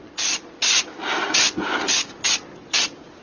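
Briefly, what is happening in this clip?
Spray paint hissing on in many short bursts, one quickly after another.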